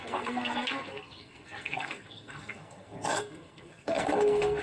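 Hand-washing dishes in a basin of water: scattered splashing and dripping. About four seconds in, a steel bowl clanks down on concrete and rings briefly.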